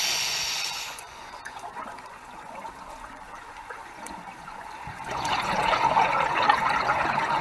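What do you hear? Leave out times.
Scuba regulator breathing underwater: several long surges of exhaled bubbles gurgling past the camera, with quieter stretches of inhalation between them.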